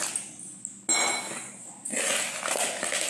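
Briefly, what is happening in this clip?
Wire whisk stirring cake premix in a plastic bowl, its wires scraping and clicking against the bowl.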